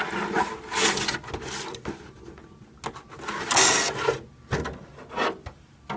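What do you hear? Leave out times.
Clear, unpainted polycarbonate RC truck body being handled and turned over, its thin plastic rubbing and flexing in irregular bursts of rustling with short pauses between.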